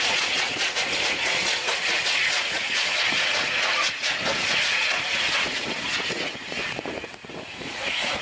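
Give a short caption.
Steam locomotive 34007, an air-smoothed Bulleid light pacific, working past close by.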